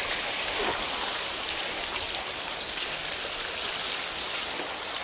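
Small waves washing and lapping against rocks and a concrete jetty, a steady rush of water with a few faint ticks.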